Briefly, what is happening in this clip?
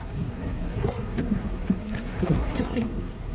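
Jeep driving over a rough, rocky trail, heard from inside the cab: a low engine rumble under irregular thumps and rattles as the tyres and suspension jolt over rocks.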